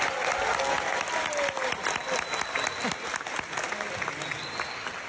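Audience applauding in a concert hall, with sharp hand claps from close by standing out over the general clapping and a few voices. The applause thins out and fades over the last couple of seconds.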